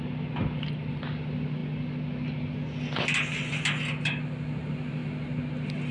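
Steady low machine hum in the background, with a few sharp clicks and light scraping of a steel square against a steel plate as a line is marked along it; the loudest knock comes about three seconds in, followed by a short run of clicks.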